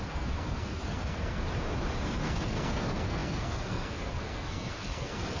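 Rushing, surging floodwater from a film soundtrack: a dense, steady wash of water noise, heaviest in the low end.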